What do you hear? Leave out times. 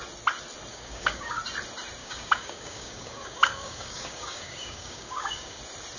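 Domestic turkeys calling.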